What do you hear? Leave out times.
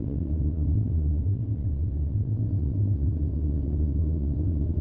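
Turboprop airliner cabin noise during landing: a steady low engine drone with a faint high whine that rises and falls.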